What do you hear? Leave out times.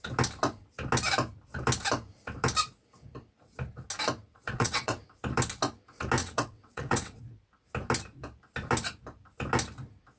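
Homemade lever guillotine chopping 5 mm lead wire into slug cores.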